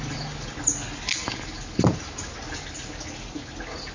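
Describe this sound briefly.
Handling noise from hands working a small plant cutting with pruning shears: scattered sharp clicks and taps.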